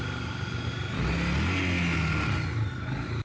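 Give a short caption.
A 2008 Yamaha V-Star 1100's air-cooled V-twin runs at a steady idle.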